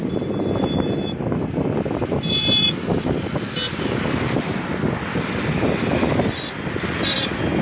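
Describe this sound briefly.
A convoy of Mahindra Bolero and Scorpio SUVs and motorcycles driving past one after another, engine and tyre noise swelling and fading as each goes by, with a short horn toot now and then.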